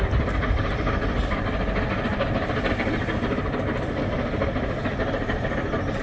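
Bulleid 'Merchant Navy' pacific steam locomotive 35028 'Clan Line' and its Pullman train, heard far off as a steady, low rumble.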